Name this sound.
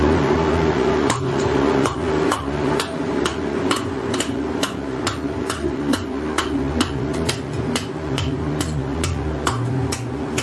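hammer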